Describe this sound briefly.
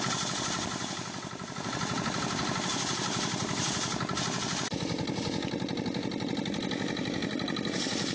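Engine-driven rice thresher running steadily, its wire-toothed drum rattling as bundles of rice stalks are held against it and stripped of grain.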